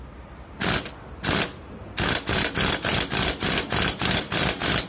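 Pneumatic impact wrench tightening a nut on a Honda EX5's clutch assembly, fired in short bursts: two, then a run of about nine at roughly three a second.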